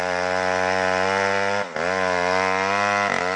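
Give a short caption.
Large 070-type two-stroke chainsaw, an assembled clone, running at high revs while cutting into a sengon trunk.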